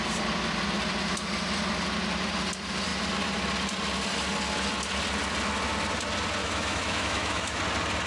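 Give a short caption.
Freight train passing at close range.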